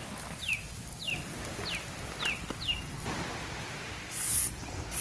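A small animal calls in six short falling chirps, about two a second. Near the end come two short hisses from an aerosol spray, typical of insect repellent being sprayed.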